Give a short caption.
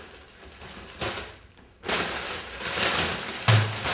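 Plastic grocery bags rustling and crinkling as shopping is unpacked by hand.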